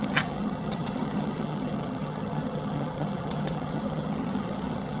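Steady low hum of room and microphone noise, with a few light clicks from a computer keyboard and mouse: a pair about a second in, another pair a little past three seconds, and one near the end.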